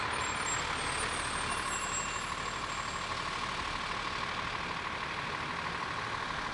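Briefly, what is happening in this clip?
City street traffic: a steady wash of road noise.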